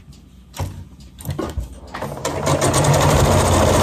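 Sewing machine starting up about two seconds in and running steadily, stitching a seam through strips of fabric. Before it starts, a few faint taps and rustles of the fabric being handled.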